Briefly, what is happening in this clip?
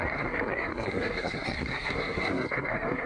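Steady, loud wind buffeting the microphone of a camera on a kayak's deck, with faint snatches of a voice underneath.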